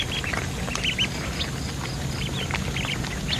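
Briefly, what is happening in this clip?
A flock of ducklings peeping.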